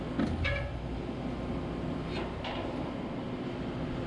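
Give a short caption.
Skid loader engine running steadily as the machine works its pallet forks under a steel tube gate, lifts it and drives off with it. Sharp metal clanks of fork against gate come several times.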